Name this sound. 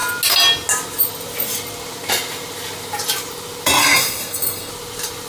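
whisk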